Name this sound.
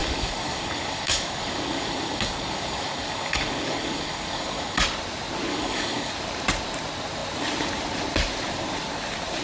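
hoe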